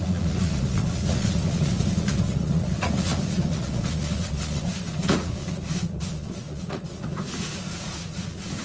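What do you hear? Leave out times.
Plastic refill cassette and bag being handled and pressed into a litter-disposal bin: rustling with many short clicks and knocks.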